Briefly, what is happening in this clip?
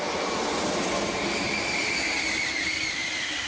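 TGV high-speed electric train passing at speed.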